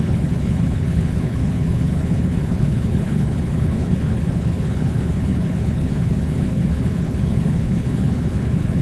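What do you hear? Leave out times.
Air conditioner running with a steady, unchanging low rumble.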